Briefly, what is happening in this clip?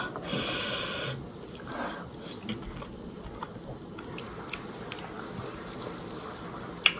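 Close-up mouth sounds of a person eating soft, ripe Marian plum: quiet wet chewing and sucking, broken by a few sharp lip smacks.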